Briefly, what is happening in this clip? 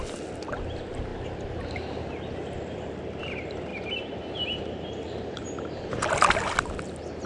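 River water flowing and lapping steadily close to the microphone.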